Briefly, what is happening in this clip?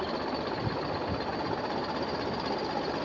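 English Electric Class 20 diesel locomotive, with its eight-cylinder 8SVT engine, hauling coaches on its approach: a steady running noise that grows louder.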